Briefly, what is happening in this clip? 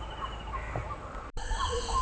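Birds and insects calling.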